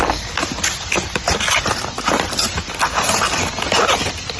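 Handling noise from a cardboard toy box and its plastic packaging: irregular knocks, taps and scrapes as the box is worked at to free the toy's strapped-in feet, with a sharp knock right at the start.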